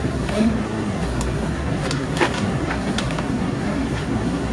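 A silicone basting brush dabbing and scraping oil and spice over whole tilapia in a foil tray, heard as a few soft clicks and crinkles. Under them runs a steady low background hum.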